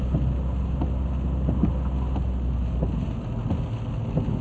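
Steady low rumble of a fast-flowing flooded river, its deepest part easing off about three seconds in.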